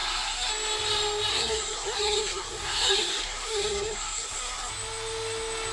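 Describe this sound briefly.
Handheld rotary tool running steadily with a high whine, its burr grinding into antler.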